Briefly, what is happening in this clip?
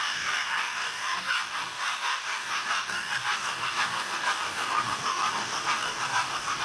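Sound decoder in an OO gauge model of a rebuilt Merchant Navy class steam locomotive playing a steam exhaust beat. It is a rapid, even run of chuffs with hiss, heard through the model's small speaker, so it is thin with little bass.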